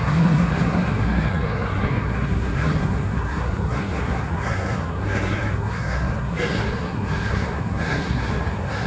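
Vehicle engine running steadily, a low hum with a held low tone.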